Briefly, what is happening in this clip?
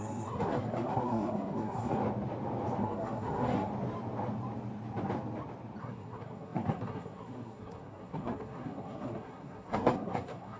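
Running sound inside a JR Kyushu 305 series electric train's motor car under way between stations.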